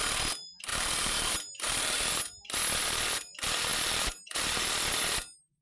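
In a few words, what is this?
impact wrench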